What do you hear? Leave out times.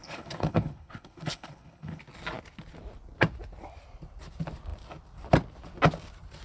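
Stapled cardboard box being pried open by hand, its flaps pulled and torn loose with an irregular series of sharp snaps and knocks.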